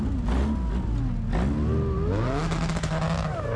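Engine of a Suzuki-based off-road prototype 4x4 revving hard in repeated surges, its pitch climbing and dropping, with a few sharp cracks among the revs.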